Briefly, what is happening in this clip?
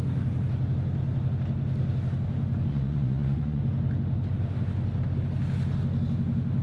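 Steady low drone of a boat engine running at sea. Waves wash and splash against the hull, with a few louder splashes or gusts, and wind noise buffets the microphone.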